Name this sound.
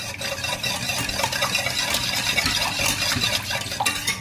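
whisk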